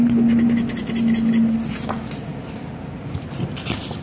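Lottery scratch-off ticket card being handled and slid aside, with paper rustling and light clicks. A low steady hum sounds over the first two seconds, broken once about a second in.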